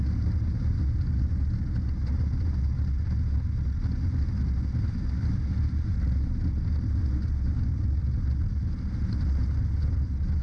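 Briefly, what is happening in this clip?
Honda CB500X parallel-twin motorcycle cruising at a steady highway speed of about 80–90 km/h, heard from the handlebars as a loud, steady low rumble of engine and wind.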